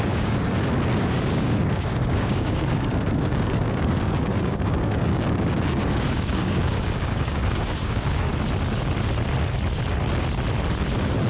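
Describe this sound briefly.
Motorcycle at road speed: loud, steady wind rush buffeting the helmet-mounted camera microphone, with the bike's engine running underneath.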